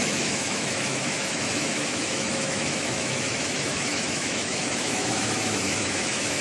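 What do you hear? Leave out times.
Spiral welded pipe mill running in production: a loud, steady machinery din, an even hiss with a low hum and faint steady tones, and no distinct strokes or pauses.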